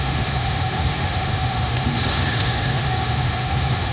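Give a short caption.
Gas water heater burner firing: a steady rushing hiss over a low rumble, with a faint steady hum.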